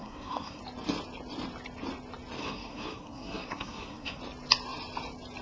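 A person chewing a crunchy chocolate snack, heard as a string of faint crunches and mouth clicks about every half second.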